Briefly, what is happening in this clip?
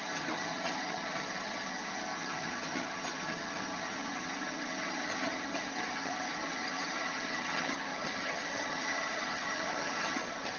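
E-liquid filling and capping machine running.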